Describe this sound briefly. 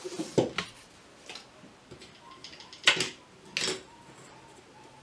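Wooden embroidery frame stand being handled: a string of short knocks and clicks from its wooden rails and fittings.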